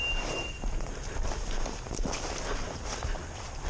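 Footsteps of a person walking through dense scrub: boots on stony dirt and branches brushing past, in uneven steps, with one louder step or snap about two seconds in.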